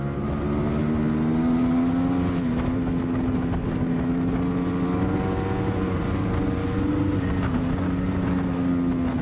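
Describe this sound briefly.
A racing engine heard on board at speed, its pitch rising and falling as it revs up and down through the corners.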